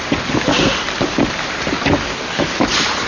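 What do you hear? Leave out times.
Steady rain falling, with many sharp taps of drops and several brief louder swishes.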